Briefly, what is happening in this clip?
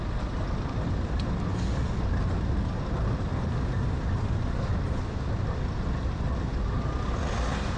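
City road traffic heard from a moving bicycle: a steady low rumble of motor vehicles.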